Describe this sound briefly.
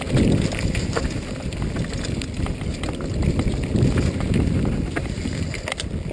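Wind buffeting the camera microphone on a Norco Storm hardtail mountain bike riding down dirt singletrack, with rumble from its knobby tyres and clicks and rattles from the bike over bumps.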